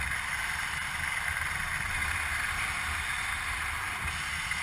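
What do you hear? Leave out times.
Steady hiss of a snowkiter sliding across snow-covered lake ice, with wind rumbling on the action camera's microphone.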